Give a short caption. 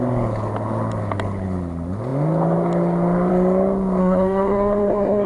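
Off-road 4x4 engines running hard through deep mud, the revs rising and falling as the drivers work the throttle.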